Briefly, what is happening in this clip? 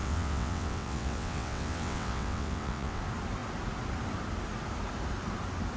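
Steady background road traffic.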